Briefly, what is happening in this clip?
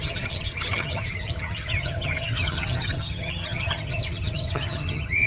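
Birds calling at a lake.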